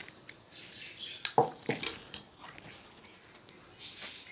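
A few sharp clicks and clinks on a glass bowl as whole almonds are scattered by hand over cut fruit, the loudest cluster about one and a half seconds in.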